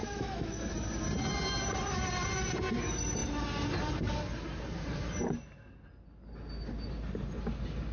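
Freight train of tank cars rolling slowly past, its steel wheels squealing in several high steady tones over a low rumble, with scattered clanks and clicks. The sound drops away sharply for about a second a little past halfway, then returns.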